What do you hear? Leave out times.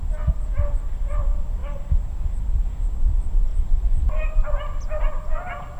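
A pack of beagles baying while running a rabbit.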